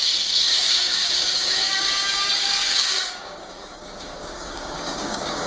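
A loud steady hiss cuts off suddenly about three seconds in. After that, the Frick sawmill's circular saw carries on and grows steadily louder as it cuts into the log.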